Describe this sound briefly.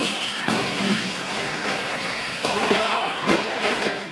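Two electric R/C monster trucks racing flat out, motors whining up in pitch and tyres rushing over a concrete floor, with sharp knocks as they hit the wooden jump ramps.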